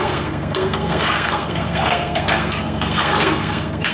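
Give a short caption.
Metal ladle stirring a pot of bubbling tomato biryani liquid, clinking and scraping against the metal pot in scattered sharp knocks, over a steady low hum.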